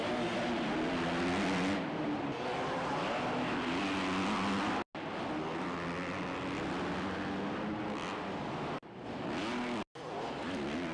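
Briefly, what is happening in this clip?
Motocross bike engines revving up and falling back as riders accelerate and jump, in short stretches that cut off abruptly several times and start again.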